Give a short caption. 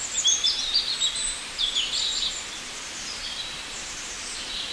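Small birds chirping and twittering in quick high trills and short rising and falling calls, over a faint steady background hiss.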